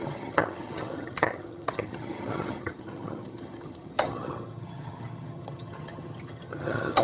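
A spoon stirring shredded cheese into a thick, moist cauliflower mixture in a bowl, with soft squishing and scattered taps and scrapes against the bowl. In the second half a low steady hum comes in after a sharp click and stops at another click about three seconds later.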